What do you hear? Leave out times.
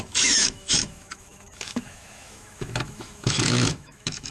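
Cordless drill-driver run in a series of short bursts.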